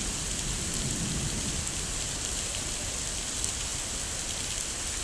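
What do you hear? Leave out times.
Heavy thunderstorm rain pouring down onto wet ground and trees, a steady hiss with a few faint drop ticks.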